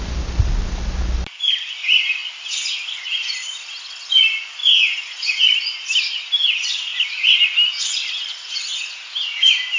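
Wild birds singing and chirping in repeated short calls. It follows a low steady room hum that cuts off abruptly about one and a half seconds in.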